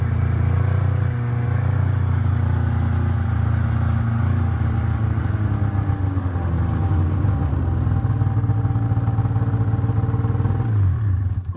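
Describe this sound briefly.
Polaris snowmobile engine running while riding.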